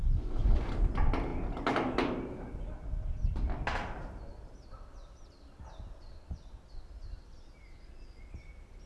Sasino, along Chelst stream - containers collapsed
place revisited after a year. the ship containers have collapsed. warped pieces of their bodies bend and make creepy sounds in the wind. (sony d50)
Poland